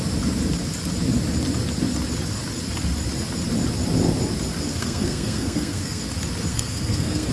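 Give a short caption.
Gentle rain falling, with thunder rumbling deep and rolling, swelling and fading in waves.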